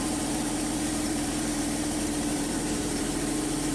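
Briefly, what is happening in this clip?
Model traction steam engine running steadily on compressed air, turning its flywheel and driving a flat belt to a jack shaft, with air compressors running to keep up with the load.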